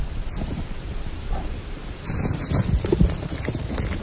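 Pine sap burning on the tip of a stick in a campfire flame, giving faint, irregular crackling. About two seconds in the sound turns brighter and hissier, with denser crackles.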